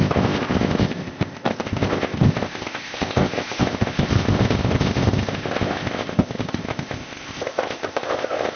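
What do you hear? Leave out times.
Fireworks and firecrackers going off in a dense, unbroken barrage of overlapping bangs and crackling, easing only briefly a few times.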